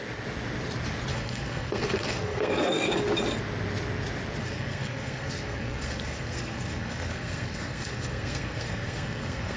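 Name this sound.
engine block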